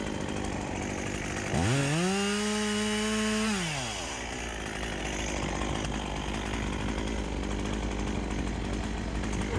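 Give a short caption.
Stihl chainsaw idling and being revved up and let back down again and again.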